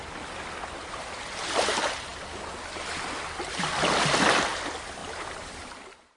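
Ocean waves washing in a steady rushing surge, with two louder swells about two and four seconds in, fading out near the end.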